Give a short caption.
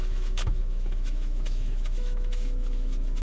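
Steady low hum of a car engine idling, heard from inside the cabin.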